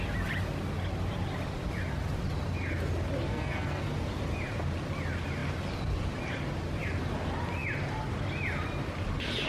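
A bird calling over and over, a short falling chirp repeated at an even pace, roughly every three-quarters of a second, over a low steady hum. Near the end, more varied chirping comes in.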